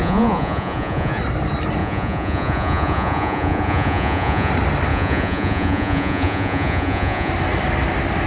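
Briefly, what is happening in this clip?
Steady low rumble of passing ship engines, without a horn.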